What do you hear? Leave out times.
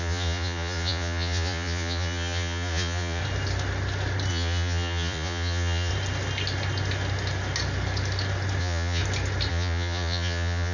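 Vegetable fritters deep-frying in a wok of hot oil: a steady sizzle with small pops and crackles throughout, over a constant low hum.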